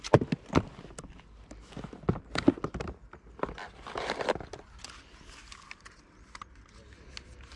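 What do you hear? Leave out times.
Equipment handling.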